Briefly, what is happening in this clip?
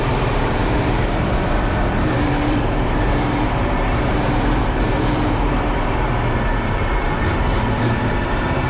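Race truck's diesel engine running hard on track, heard from the passenger seat inside the cab, with loud continuous engine and road noise.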